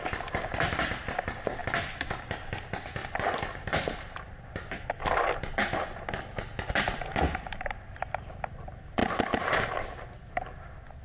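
Paintball markers firing: scattered sharp pops, with a quick burst of about four shots about nine seconds in.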